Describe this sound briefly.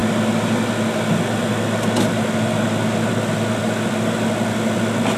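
Steady low hum over a hiss, like a small motor or appliance running.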